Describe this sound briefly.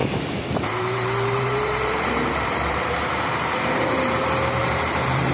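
Train running through a curving cutting, heard out of an open window: steady rumble of wheels on rails.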